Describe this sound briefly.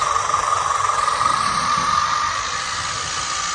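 Radio-controlled scale model tractors running while pushing soil.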